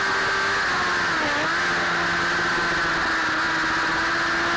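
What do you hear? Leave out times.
Onboard sound of a Suzuki GSX-R600 K9's inline-four engine running at high revs on track, buried in heavy wind noise on the microphone.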